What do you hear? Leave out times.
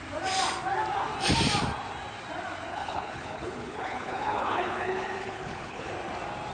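Players shouting to one another on a futsal pitch in a large metal-framed hall.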